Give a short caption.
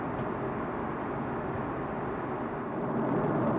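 Steady cabin noise of an Airbus A330-300 in cruise: the constant roar of airflow and its Rolls-Royce Trent 700 engines, shifting in level a few times.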